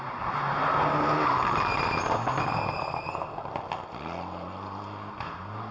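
Rally car engine revving hard on a gravel stage. The engine note rises and drops several times through gear changes and is loudest about one and a half seconds in.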